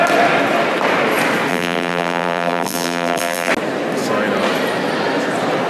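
Echoing chatter and calls of people in a large indoor sports hall, with one sharp clack about two and a half seconds in.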